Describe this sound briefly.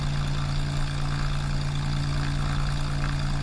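Cessna 182's single piston engine and propeller running at a steady idle just after start-up.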